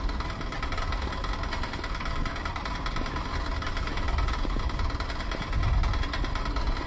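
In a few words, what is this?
engine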